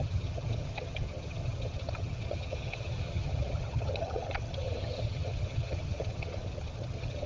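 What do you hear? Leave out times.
Sea water heard underwater just below the surface: a steady, muffled wash of moving water.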